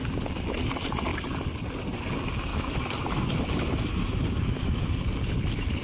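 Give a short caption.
Pivot Mach 5.5 full-suspension mountain bike riding a dirt singletrack: tyres rolling over earth and dry leaves, with small knocks from the bike and wind rushing over the camera microphone.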